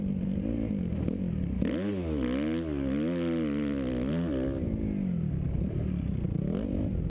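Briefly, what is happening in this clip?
Motocross dirt bike engine revving up and down as the rider accelerates, shifts and rolls off around a dirt track.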